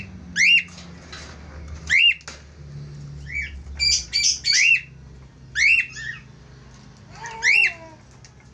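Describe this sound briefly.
A pair of cockatiels calling in a cage: short, sharply rising chirps and squawks in quick clusters.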